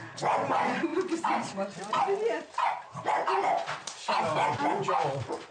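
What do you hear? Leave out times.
A dog barking, with people talking at the same time.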